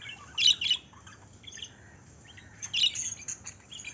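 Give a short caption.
Budgerigars chirping and chattering in short, irregular high-pitched calls.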